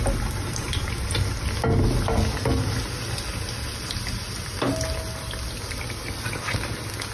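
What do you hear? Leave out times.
Oil sizzling steadily around battered chicken skewers frying in a pan, slowly dying down, with a few light knocks of a spatula against the pan as the pieces are lifted out.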